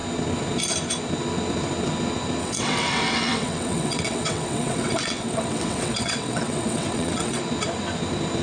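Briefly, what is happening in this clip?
Steel wrenches clinking and tapping on the clamp bolts of a large lathe faceplate as the clamps holding a heavy flange are tightened. The clinks come one at a time, a dozen or so scattered sharp ones.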